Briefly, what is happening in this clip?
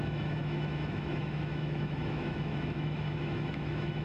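Boeing 737-700's CFM56-7B engines at low taxi power, heard from inside the cabin: a steady drone with a low hum that holds level throughout.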